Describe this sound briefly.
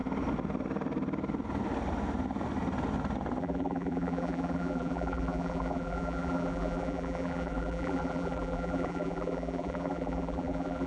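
Erickson S-64 Air Crane helicopter running steadily and loud: the turbines give a constant high whine over the low throb of the rotor.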